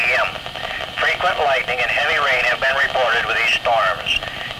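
Speech only: an announcer reading a special marine warning on a NOAA Weather Radio broadcast, heard off a radio receiver and thin in tone.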